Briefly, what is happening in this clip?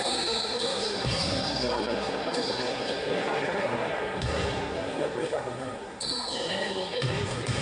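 Indistinct voices echoing in a large sports hall during a basketball game, with a basketball bouncing on the wooden court.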